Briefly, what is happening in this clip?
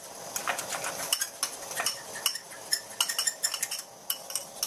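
A spoon stirring and clinking against a ceramic bowl in quick runs of clicks, beating a thin flour-and-milk mixture for béchamel sauce.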